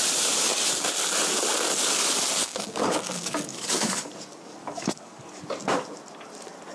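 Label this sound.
plastic bag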